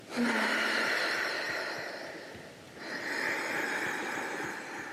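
Deep breathing in and out through the nose close to a microphone, as in a guided relaxation exercise: two long, soft breaths with a short pause about two and a half seconds in.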